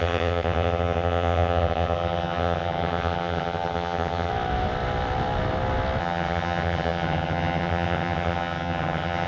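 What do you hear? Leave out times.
Superbike engine running on the move.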